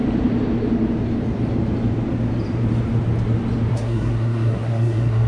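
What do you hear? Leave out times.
City street traffic: a steady low engine hum over a wash of road noise.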